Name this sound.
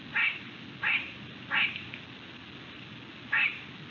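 animal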